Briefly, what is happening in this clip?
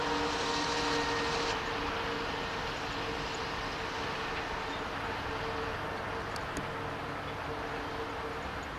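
Diesel engines of heavy Mercedes-Benz dump trucks running as the loaded trucks drive by: a steady engine drone with road and tyre noise.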